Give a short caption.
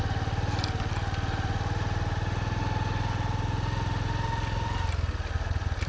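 Motorcycle engine running steadily while being ridden, a continuous low rumble with a slightly wavering whine above it.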